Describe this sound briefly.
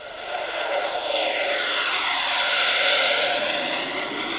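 F-22 Raptor fighter jet flying past.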